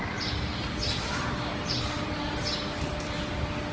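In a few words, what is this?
bird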